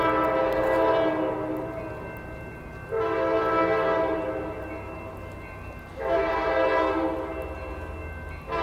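Air horn of an Amtrak San Joaquin F59PHI diesel locomotive on an approaching train, sounding four blasts about three seconds apart; the last one begins near the end. A steady low rumble runs underneath.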